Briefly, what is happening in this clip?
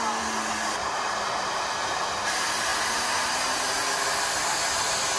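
Turbine engine of a large radio-controlled model jet flying past.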